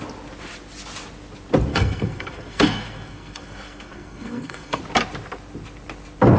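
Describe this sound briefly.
Knocks and clicks of a wooden door being opened and handled.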